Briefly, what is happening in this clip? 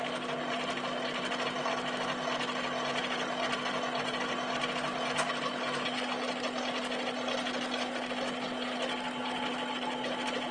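HP 7585B pen plotter running, its motors whirring steadily as it moves the pen about plotting dots, over a constant low hum.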